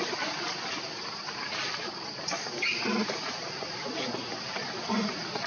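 Outdoor ambience: a steady high-pitched hiss with a few faint, short animal calls and clicks, the clearest about two and a half seconds in.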